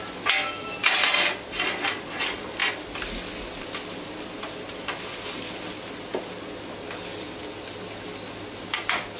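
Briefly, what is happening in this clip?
Squid and vegetables sizzling in olive oil on a hot flat-top plancha, a steady frying hiss over a low steady hum.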